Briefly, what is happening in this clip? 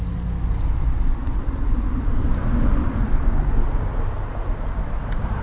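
Wind buffeting the action camera's microphone.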